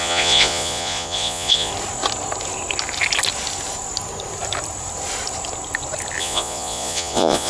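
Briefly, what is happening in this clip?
Fingers digging through the flesh of a large freshwater mussel to pull out pearls: short, irregular wet squelches and scrapes.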